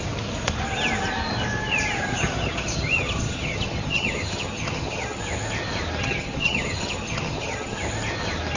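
Outdoor rural ambience: small birds chirping over and over, with a high, short call repeating about once a second.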